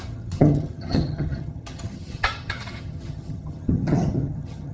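Claw hammer pulling small brad nails out of a wooden window jamb: several sharp clicks and scrapes of metal on wood, about a second apart.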